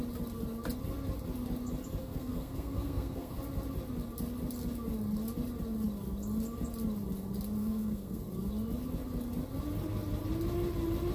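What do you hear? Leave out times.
Hoverboard hub motor spun by an exercise-bike flywheel pressed against its tyre: a steady whine over a low rumble that wavers in pitch with each pedal stroke.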